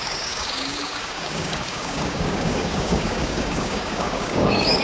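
A low, uneven rumble like distant thunder builds from about one and a half seconds in and is loudest near the end. Birds chirp and trill high above it at the start and again near the end.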